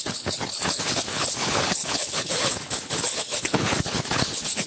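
Ultrasonic dental scaler tip working tartar off a dog's teeth: faint, rapid, irregular clicking and scratching over a steady high-pitched hiss.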